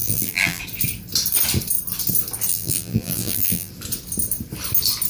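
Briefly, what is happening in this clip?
Two small dogs, a chihuahua-pug mix (chug) and a chihuahua, play-fighting: a continuous, irregular run of short growls and breathy noises, with sharp little clicks among them.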